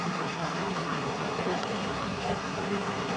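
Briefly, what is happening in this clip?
Steady engine noise with an even hiss, holding one level throughout.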